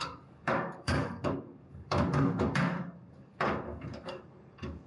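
Steel battery tray clanking and knocking against the car's sheet-metal floor pan as it is shifted and lined up with its mounting holes: a run of about ten sharp metal knocks.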